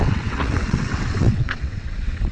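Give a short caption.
Mountain bike descending a dirt trail at speed: wind buffeting the microphone with a heavy rumble, and the tyres and frame clattering over bumps and roots.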